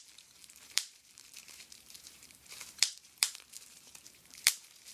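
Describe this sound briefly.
Small-bubble wrap crinkling as fingers squeeze and twist it, with a few sharp pops spread out.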